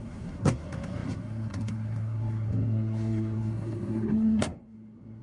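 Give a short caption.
Ford LTD's engine idling with a steady low hum.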